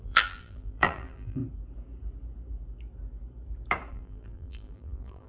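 Glass jars clinking: two sharp, ringing knocks in the first second, and another about four seconds in as a jar is set down on a granite countertop.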